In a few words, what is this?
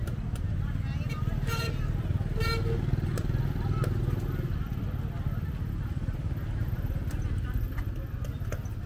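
motorbike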